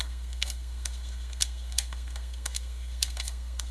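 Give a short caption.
Stylus tapping and clicking on a tablet screen while handwriting.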